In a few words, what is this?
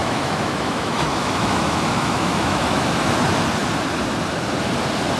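ocean waves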